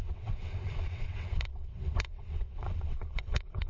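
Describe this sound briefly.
Wind buffeting the microphone of a board-mounted action camera as a windsurf board sails fast, with a steady low rumble and water rushing and splashing against the board.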